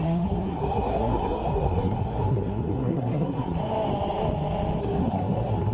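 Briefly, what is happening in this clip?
DJI Phantom FC40 quadcopter's electric motors and propellers whining in flight, heard through the GoPro mounted on it. Several close tones drift up and down in pitch as the motors change speed, over a steady low rumble of wind.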